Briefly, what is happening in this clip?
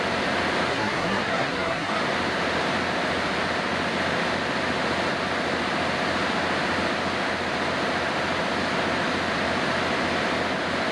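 Steady drone of a sightseeing boat under way: the engine runs at a constant cruising speed, with a low throb and a steady hum, and water rushes along the hull.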